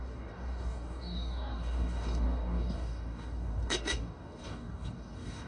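A small metal camping kettle set down on a flat stone: two sharp clinks about three and a half seconds in, over a steady low rumble and a faint bird chirp.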